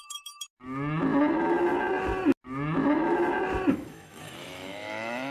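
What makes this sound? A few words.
cow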